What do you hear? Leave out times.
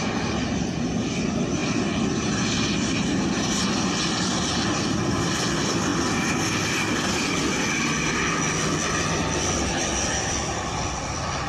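Airliner engines at high power, loud and continuous with a deep rumble.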